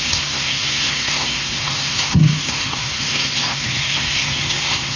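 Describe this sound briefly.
Food frying in hot oil in a pan.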